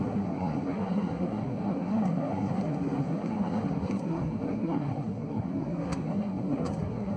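Steady rumble of a Tokaido Line passenger train running, heard from inside the passenger car, with a few faint clicks.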